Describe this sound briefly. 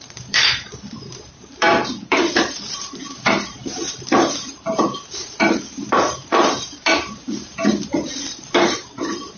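Wooden spatula stirring and scraping chopped cashews, almonds and raisins as they fry in ghee in a nonstick pan: a run of irregular scrapes and taps.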